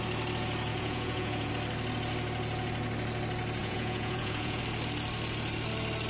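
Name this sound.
tractor engine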